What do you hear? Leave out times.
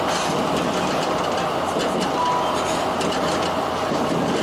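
Rolling noise inside the Sonic limited express train as it pulls into a station, with scattered wheel clicks over rail joints.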